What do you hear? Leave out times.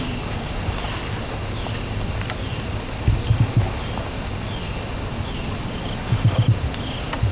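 Insect chorus: a steady high trill.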